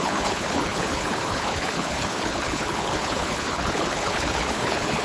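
Muddy storm runoff gushing along a narrow concrete drain channel that is running full, a steady rushing sound like a small river.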